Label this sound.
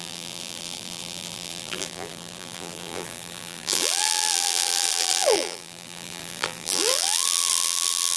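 die grinder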